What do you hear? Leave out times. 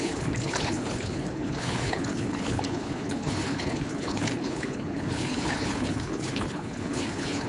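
A hand squeezing and kneading raw meat chunks in a thick, wet spice marinade in an aluminium bowl: continual wet squelching with small scattered splats and clicks, over a steady low hum.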